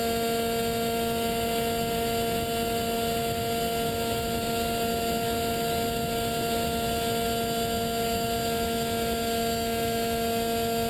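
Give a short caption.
HK Bixler model plane's electric motor and pusher propeller running at a steady throttle, a constant droning whine with wind rush over the plane.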